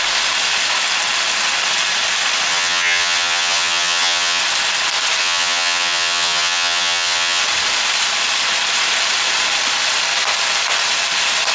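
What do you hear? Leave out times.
Three thin slices of bacon frying in a nonstick frying pan: a steady sizzle of hot fat with scattered sharp pops and crackles, a few louder than the rest.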